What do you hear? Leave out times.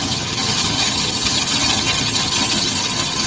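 Home aquarium water and aeration running: a steady hiss of bubbling, trickling water with a low steady hum underneath.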